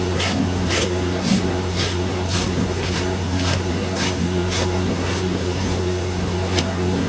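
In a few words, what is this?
nail file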